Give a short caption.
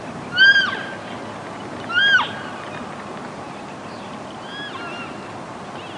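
Elk cows and calves calling to one another.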